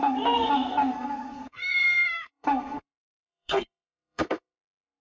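A domestic cat meowing: one drawn-out meow about two seconds in, then a short mew and a couple of brief chirps with silent gaps between them, and another meow near the end.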